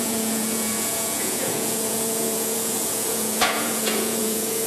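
Steady, loud machinery noise with a hum inside a tunnel boring machine. A sharp knock comes about three and a half seconds in, and a lighter one half a second later.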